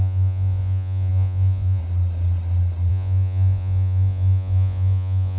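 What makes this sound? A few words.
engine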